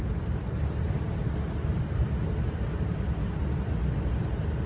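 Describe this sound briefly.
Steady low running rumble of an E4 series Max Shinkansen heard from inside the passenger cabin.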